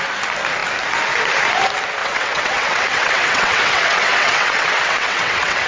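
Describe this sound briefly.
Large audience applauding in a steady round of clapping.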